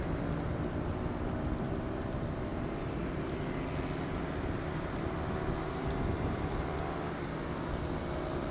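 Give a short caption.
Motorcycle engine running while riding, its pitch rising and falling several times as the throttle is opened and eased, over steady wind and road noise.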